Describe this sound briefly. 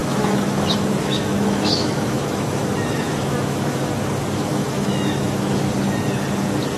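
A flying insect buzzing at a low, steady pitch, fading in and out.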